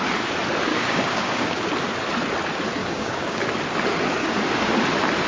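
Small sea waves lapping and washing at the shoreline, a steady rushing wash of water.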